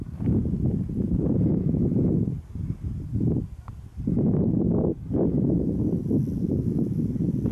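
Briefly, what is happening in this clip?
Wind buffeting the camera's microphone.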